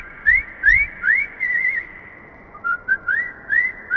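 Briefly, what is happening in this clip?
Whistling in three phrases of quick upward slides, each phrase climbing a little higher. The first two end in a short warbling trill.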